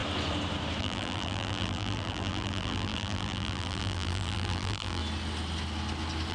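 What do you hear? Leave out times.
Tractor diesel engines working under load, pulling McHale Fusion round baler-wrappers as they pick up and bale rowed grass for silage: a steady low drone with a constant hum over it.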